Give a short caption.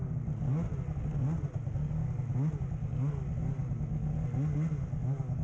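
Snowmobile engine running at low speed with short throttle blips.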